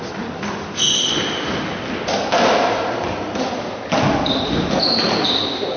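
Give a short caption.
A racketball rally on a squash court: the ball being struck by the rackets and thudding off the walls and floor, with sharp shoe squeaks on the wooden floor as the players move.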